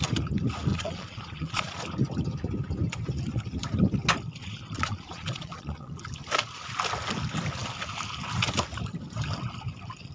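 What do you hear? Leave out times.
Water sloshing and splashing around a small fishing boat, with wind on the microphone and scattered knocks and clatter from handling on board.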